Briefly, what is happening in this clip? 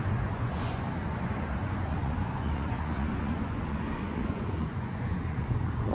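Street traffic.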